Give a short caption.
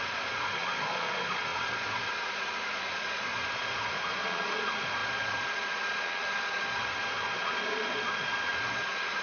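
Homemade CNC vertical mill air cutting: the electric spindle runs with a steady high whine and hiss.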